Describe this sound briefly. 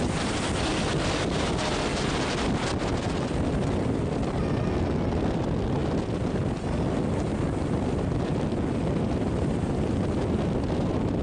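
Wind buffeting the microphone: a loud, steady rumble of noise.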